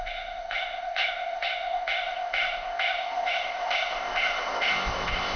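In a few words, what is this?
train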